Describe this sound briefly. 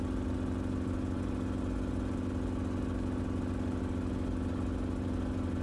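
Enstrom helicopter in cruise flight: a steady drone of engine and rotor with a strong, constant hum and a fast, even pulsing underneath.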